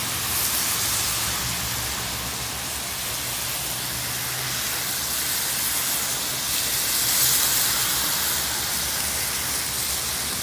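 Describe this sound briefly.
Road traffic on a rain-soaked road: cars and trucks driving past, their tyres hissing through the water in a steady wash that swells with each passing vehicle.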